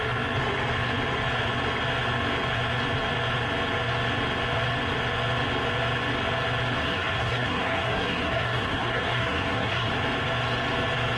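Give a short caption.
Electric mixer motor running steadily, beating cookie dough as dry ingredients are worked into the butter mixture.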